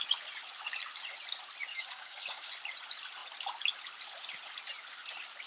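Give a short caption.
A shallow, stony creek trickling over rocks.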